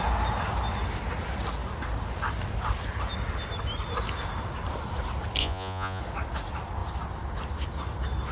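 Dogs running and playing on grass: scattered short breaths and rustles under a steady low rumble, with no barking.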